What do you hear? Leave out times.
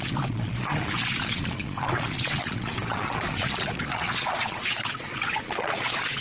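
Bare feet splashing through shallow water and wet grass, one step after another.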